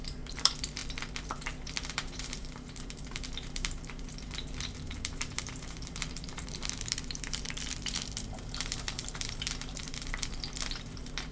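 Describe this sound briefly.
Gram-flour battered fritters deep-frying in hot oil, a steady sizzle and crackle over a low hum.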